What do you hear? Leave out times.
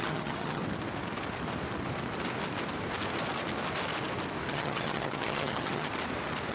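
Loud, steady wind buffeting the microphone in the open back of a moving truck, over the truck's road and tyre noise at speed.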